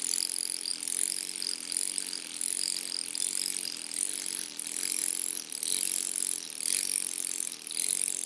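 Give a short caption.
F+K pneumatic lettering hammer driving a steel chisel into Irish blue limestone: a fast, even chatter of blows as the stone is cut.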